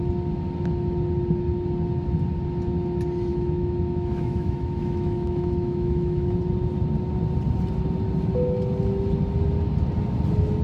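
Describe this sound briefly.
Jet engine noise heard inside the cabin of an Airbus A319 airliner on the ground.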